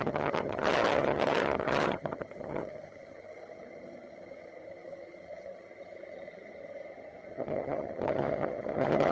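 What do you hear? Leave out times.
Car driving with heavy, gusty wind buffeting on the microphone.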